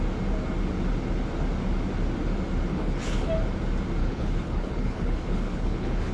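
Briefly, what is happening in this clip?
Cabin noise inside a Nova hybrid city bus, a steady low hum of the drivetrain under road noise.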